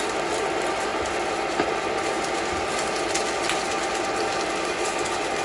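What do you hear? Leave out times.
Steady hum of a countertop electric burner's cooling fan, with a few light clicks of a spatula and turner against a nonstick pan as an omelet is rolled.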